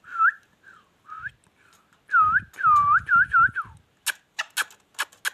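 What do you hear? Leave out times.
Caged ringneck parakeet whistling and chattering.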